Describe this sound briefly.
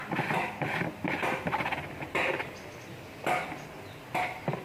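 Plastic screw cap on a knapsack sprayer's tank being twisted by hand.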